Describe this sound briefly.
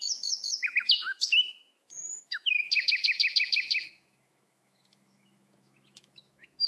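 Songbird-like chirping in short, separate phrases.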